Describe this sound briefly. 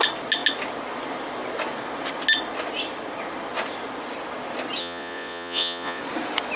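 SOEKS radiation dosimeter chirping at random intervals, one short high beep for each particle counted.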